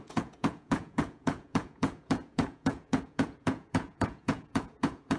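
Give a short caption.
A big hammer striking a freshly glued rubber top lift on a shoe heel mounted on a cobbler's last, seating the heel onto its base while the glue is wet.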